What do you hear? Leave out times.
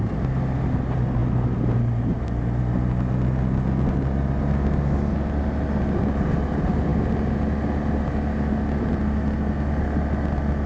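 Motorcycle engine running at road speed, heard from the rider's helmet with wind rush over the microphone; the engine's pitch shifts several times as the speed changes.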